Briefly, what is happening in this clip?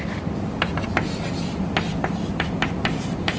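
Chalk writing on a chalkboard: many quick, irregular taps of the chalk with short scratchy strokes between them.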